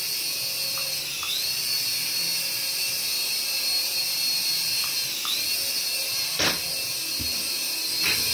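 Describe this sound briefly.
Small toy RC helicopter's electric motors and coaxial rotors whirring with a high whine that repeatedly dips and recovers as its speed changes.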